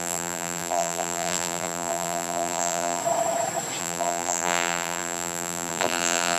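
Forest ambience: an insect drone holding one high, steady pitch, with short falling chirps about once a second. Two soft rustles come near the end.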